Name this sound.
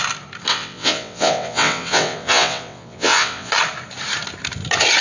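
trowel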